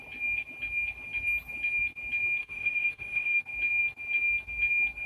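NOAA 19 weather-satellite APT signal demodulated by a software-defined radio: a steady 2.4 kHz tone ticking in an even rhythm, about four beats a second, over radio hiss.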